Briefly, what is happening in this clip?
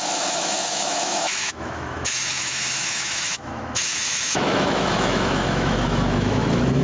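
Air hissing out of a 4x4's tyre valve as it is aired down for soft sand, in three bursts with two short breaks.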